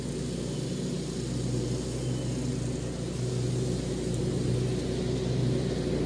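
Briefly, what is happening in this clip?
Riding lawn mower engine running steadily while mowing.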